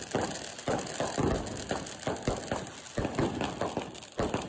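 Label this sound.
firework fountain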